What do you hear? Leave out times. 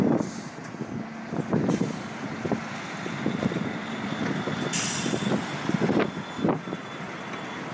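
Articulated tipper lorry's diesel engine running steadily.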